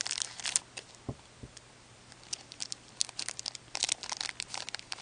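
Foil wrapper of an Upper Deck Artifacts hockey card pack crinkling and tearing as it is opened by hand, in two spells of quick crackles.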